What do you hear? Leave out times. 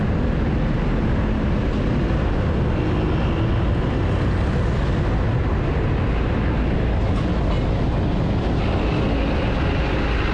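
Busy city traffic heard from a moving car: a steady rumble of engines and road noise, with vehicle horns tooting a few times.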